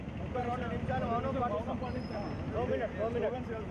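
Men's voices talking over a steady low rumble of street traffic.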